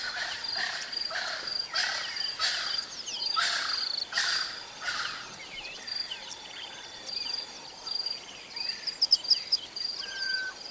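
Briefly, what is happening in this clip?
Bushveld ambience: a steady high insect trill runs under many short bird chirps and calls.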